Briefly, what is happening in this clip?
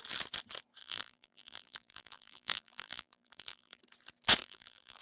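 A trading card pack's foil wrapper being torn open and crinkled by hand: irregular crackling rustles.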